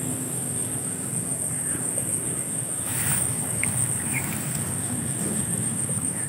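Insects in the rice field keep up a steady, faint, high-pitched chorus, with a short rustle near the middle.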